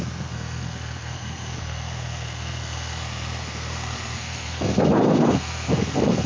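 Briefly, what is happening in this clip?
Gusty wind buffeting the microphone.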